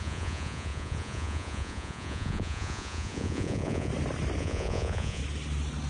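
Motorboat engine running steadily under way, with wind buffeting the microphone and water rushing past the hull. A louder rush comes about three and a half seconds in.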